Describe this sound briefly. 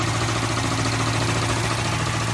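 Two-stage, belt-driven industrial air compressor running under power, its 4 hp single-phase electric motor driving the pump head with a steady, even low hum.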